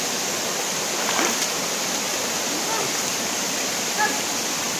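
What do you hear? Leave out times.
Steady rushing of a shallow forest stream running over small cascades, with a handful of brief sharp sounds scattered through.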